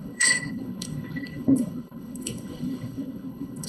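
Sipping juice through a metal straw from a glass, with small mouth clicks and a sharper knock a little before halfway, over the steady low hum of a ceiling fan.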